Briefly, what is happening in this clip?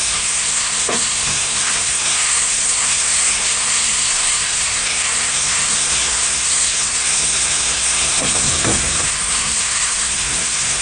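Diced beef liver sizzling steadily in hot oil in a nonstick frying pan while a silicone spatula stirs it.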